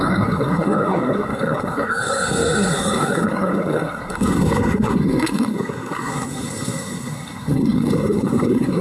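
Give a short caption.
Scuba diver breathing through a regulator, recorded underwater: short hissing inhales alternate with long exhales of rumbling, bubbling air, over several breaths.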